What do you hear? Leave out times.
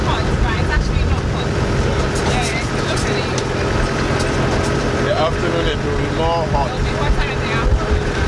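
Open-topped safari jeep driving on a dirt track: steady engine hum with rumbling road noise and rattles, and wind buffeting the microphone.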